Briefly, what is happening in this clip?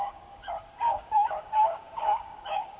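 Beagles baying in runs of rapid, high bawls, the voice of rabbit hounds on a track.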